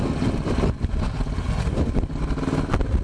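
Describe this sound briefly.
Royal Enfield Bullet's single-cylinder four-stroke engine running at low speed as the motorcycle is ridden through deep mud, with scattered short knocks and rattles over its steady beat.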